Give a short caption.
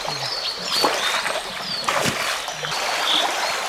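Small taiga river flowing, a steady even rush of water.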